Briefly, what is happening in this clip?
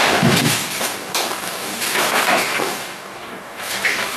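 Groceries being put away: a wooden kitchen cabinet door clicking open.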